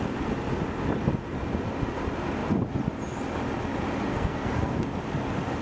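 Ultra Heavy-Lift Amphibious Connector prototype running as it crawls and turns on its pad-covered tracks, a steady low rumble with wind buffeting the microphone.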